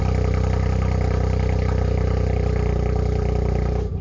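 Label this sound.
car engine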